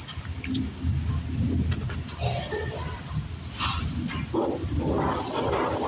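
Cricket trilling: one continuous high-pitched tone that never breaks.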